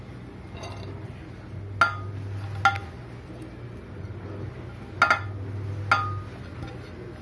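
Glass dishes clinking: several sharp clinks with a short ring, as chopped onion, green chilli and tomato are scraped by hand from a glass plate into a glass bowl. A low hum comes and goes underneath.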